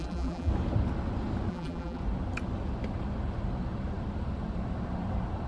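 Steady low rumble of idling car engines, heard from inside a car with its window rolled down, with a couple of faint clicks.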